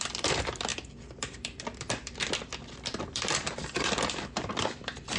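Plastic bag of peeled garlic cloves being opened and handled: irregular crinkling and rustling of the plastic.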